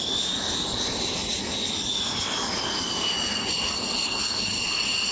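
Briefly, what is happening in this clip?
Northrop Grumman X-47B's Pratt & Whitney F100 turbofan running at low power on deck, a steady high whine.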